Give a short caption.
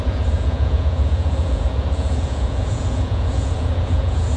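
Steady low rumble of a passenger train running at speed, heard from inside the coach, while an Amtrak diesel locomotive and its train run alongside on the next track.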